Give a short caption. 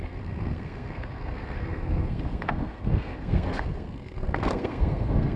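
Mountain bike riding fast over a gravel and dirt trail: tyres crunching and rumbling, frequent clicks and rattles from the bike over the bumps, and wind buffeting the camera microphone.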